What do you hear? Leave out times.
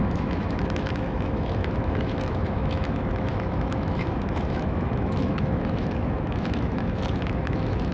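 Steady rain falling, a dense patter of small drop ticks over a low city rumble, with a faint steady hum.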